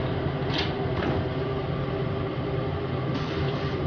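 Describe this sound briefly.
Metal knocks and clatters of aluminium idli steamer lids and idli plates being handled against the pots, about nine scattered clanks.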